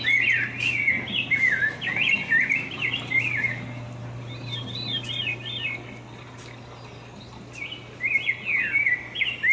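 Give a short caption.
A bird chirping and twittering in quick runs of short darting notes, in several bouts with pauses between.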